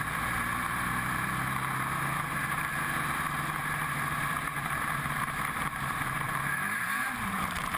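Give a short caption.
Ski-Doo 800 two-stroke snowmobile engine running under throttle on a ride.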